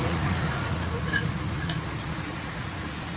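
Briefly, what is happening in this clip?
Metal spoons and forks clinking against ceramic soup bowls.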